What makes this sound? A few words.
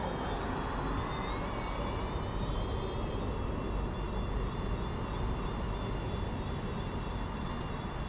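mobility scooter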